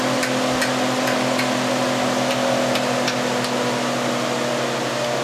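Induction motor and eight-coil generator running with a steady hum of several tones, while about eight sharp clicks come in the first four seconds as the generator coil leads are unclipped and disconnected at the terminal panel.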